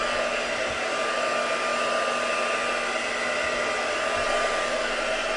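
Craft heat tool blowing steadily with a constant whirring hum, drying sprayed distress oxide ink on a card background.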